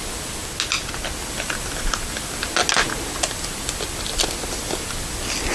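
Hard plastic blister pack holding laptop RAM modules being handled and pried open: scattered light clicks and crackles of the plastic, the loudest about three seconds in.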